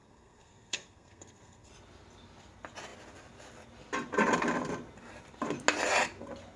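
Chopped onion scraped off a plastic cutting board into an aluminium pan. There are two scraping spells, one about halfway through and one shortly after, as the pieces land on the pan's metal bottom, with a few light single knocks before them.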